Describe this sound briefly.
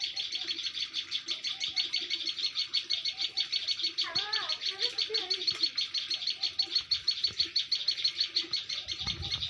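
Small birds chirping rapidly and without a break in high, thin notes.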